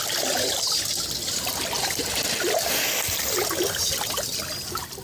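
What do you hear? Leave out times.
Shallow canal water trickling and splashing as a hand net is lifted out and a man wades through the weedy water.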